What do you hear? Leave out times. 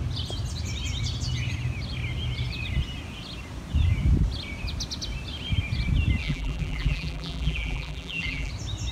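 Songbirds chirping and trilling on and off throughout, quiet, over a low steady outdoor rumble.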